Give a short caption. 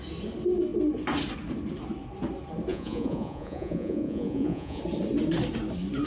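Domestic pigeons cooing, with repeated low calls overlapping throughout.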